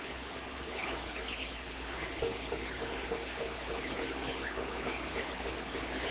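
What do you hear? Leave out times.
An insect's steady, high-pitched trill, unbroken throughout.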